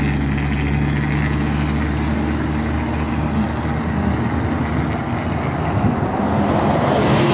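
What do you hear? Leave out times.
Road traffic passing close by.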